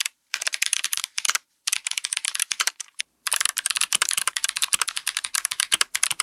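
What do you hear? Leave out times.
Fast, continuous typing on a 60% mechanical keyboard with GMK Pulse keycaps.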